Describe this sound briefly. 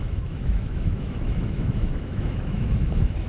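Wind buffeting the camera microphone over the rumble and rattle of an Orbea Rallon enduro mountain bike rolling along a rough grassy track.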